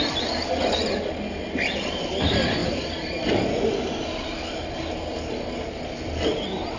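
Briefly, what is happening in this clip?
Radio-controlled off-road race cars running on a clay track: high-pitched motor whines that rise and fall as they pass, over tyre noise, with several short knocks.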